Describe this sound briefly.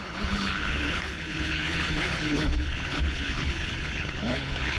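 Motocross bike engine revving up and falling back repeatedly through the gears at race speed, heard close up with wind noise over a helmet camera.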